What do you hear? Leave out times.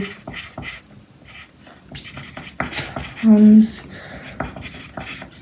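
Pencil writing on paper: a run of short, irregular scratchy strokes.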